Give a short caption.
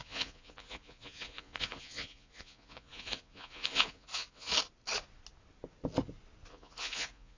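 Paper being cut and handled by hand: an irregular run of short crisp crackles, with a few sharper ones scattered through.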